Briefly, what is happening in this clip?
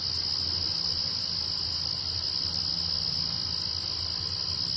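Steady chorus of crickets trilling continuously at several high pitches.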